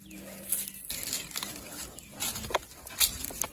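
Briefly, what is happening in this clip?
Footsteps on a leaf-littered dirt trail, with irregular crunching and rustling of dry leaves underfoot.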